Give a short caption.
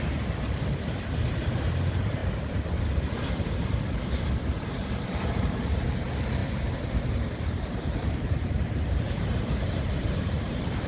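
Strong wind buffeting the microphone over rough storm surf, with waves crashing and splashing against a stone seawall.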